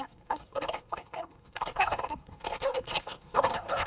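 Fast-forwarded audio of Pringles crisps being eaten: squeaky, high-pitched sped-up voices mixed with quick crunching.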